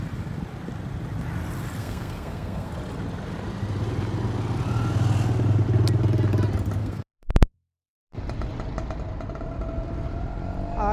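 Street traffic noise: a motor vehicle's engine grows louder around the middle and then fades. At about two-thirds of the way through, the sound cuts out for about a second with a sharp loud click, a recording glitch. Steady traffic noise then returns.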